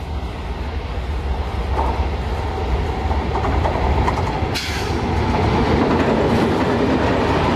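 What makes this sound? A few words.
train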